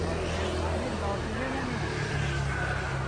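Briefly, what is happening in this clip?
Road traffic on the street alongside.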